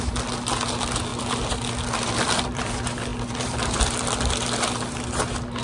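Plastic packaging crinkling and rustling continuously as hands rummage inside a white mailer envelope for small bagged items, over a steady low hum.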